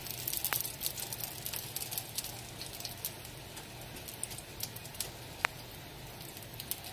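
Hot vegetable oil sizzling and crackling in a cast iron skillet as beef chimichangas fry, with a couple of sharper ticks.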